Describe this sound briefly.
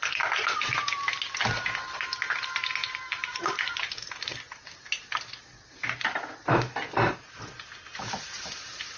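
Korean corn dogs deep-frying in hot oil in a frying pan: steady sizzling and crackling.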